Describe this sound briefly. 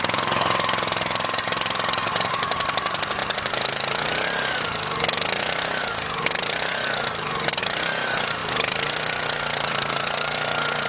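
A WEN 4,000-watt inverter generator's 212cc engine pull-started on choke from cold: a couple of sharp recoil pulls.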